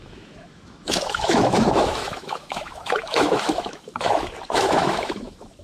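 A hooked snakehead thrashing at the surface right beside the boat, throwing up water in several bouts of loud splashing: the first and longest about a second in, the last near the end.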